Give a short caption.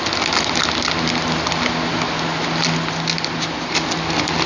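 A Shih Tzu chewing and tugging at a yellow plastic snack packet.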